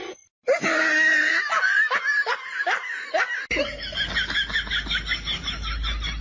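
Human laughter in two stretches: first a laugh in repeated swooping bursts for about three seconds, then, after an abrupt cut, a faster and more even run of laughing over a low hum.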